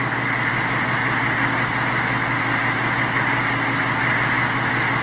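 Turbocharged GM diesel V8 idling steadily, heard from inside the cab, with the engine still warming up from cold in below-freezing air.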